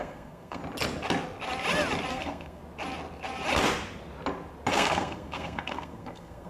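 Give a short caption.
Handling noise of a large cordless 1-inch impact wrench at a steel bolt fixture.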